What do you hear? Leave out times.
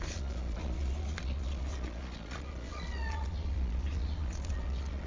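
Cats chewing raw fish, with scattered small wet clicks of eating over a steady low rumble.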